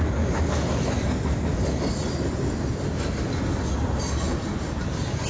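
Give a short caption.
Freight cars of a long mixed freight train (gondolas, autoracks, covered hoppers) rolling past close by. The wheels make a steady loud rumble on the rails.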